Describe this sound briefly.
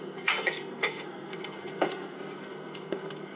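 Ground white peanuts being emptied from a plastic blender jug into a pan of water.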